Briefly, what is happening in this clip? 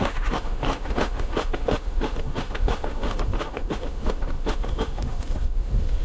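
Close-miked eating sounds.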